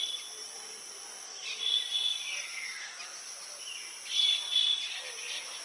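Baya weaver birds calling three times, each call a held high note that slides downward, over a steady high insect buzz.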